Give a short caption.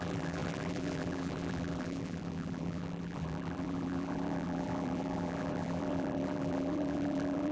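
Race car engine heard from inside the cabin, pulling hard and rising in pitch.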